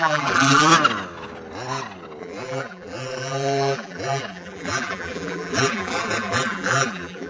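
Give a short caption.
Small two-stroke petrol engines revving hard and dropping back again and again: the Redcat Rampage MT V3 1/5-scale RC monster truck's 30cc engine as it is driven and jumped, mixed with a two-stroke dirt bike revving.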